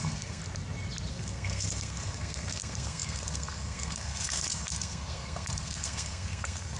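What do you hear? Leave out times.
Dry palm fronds crackling and rustling in scattered clicks as dogs shift and chew on them, over a steady low rumble.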